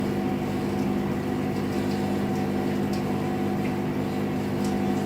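Steady low machine hum made of several even tones, with a few faint light clicks from small parts being handled.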